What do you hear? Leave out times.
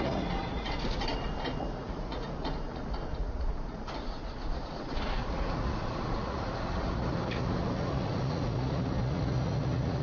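Heavy diesel truck running while its lowboy trailer is unloaded.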